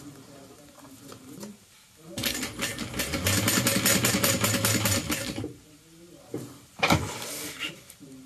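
Sewing machine stitching in one run of about three seconds, a fast even patter of needle strokes over a steady motor hum that starts a couple of seconds in and then stops. A single short sharp sound follows about two seconds later.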